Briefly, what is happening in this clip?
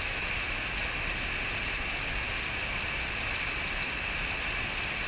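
Small waterfall trickling and dripping off a mossy bank into a shallow rivulet: a faint, steady splashing hiss with scattered tiny drips.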